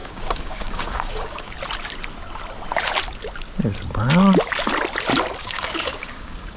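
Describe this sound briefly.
Stream water running.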